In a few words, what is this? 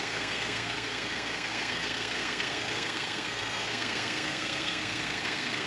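car engine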